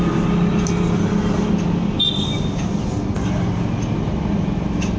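A steady low hum over an even rushing background noise, with a brief high-pitched tone about two seconds in.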